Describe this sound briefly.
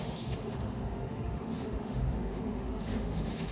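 Pot and utensil sounds at an induction hob: scattered clinks, knocks and soft squishes as bok choy leaves go into a pot of simmering broth and are stirred with a spoon, over a steady low hum.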